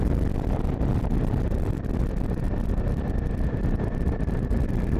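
Wind buffeting the microphone over the running engine and road noise of a Xiangshui JS700 motorcycle riding at speed. A faint steady high whine comes in about halfway through.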